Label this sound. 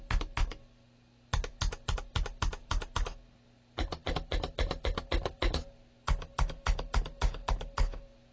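mechanical keyboard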